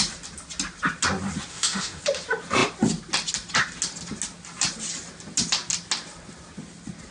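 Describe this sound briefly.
Two border collies, an adult and an eight-week-old puppy, play-fighting.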